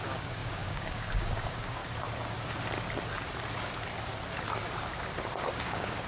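Toyota 4Runner's tyres crunching slowly over loose rocks and gravel on a dirt trail: scattered crackles and pops over a low, steady engine hum, with a low thump about a second in.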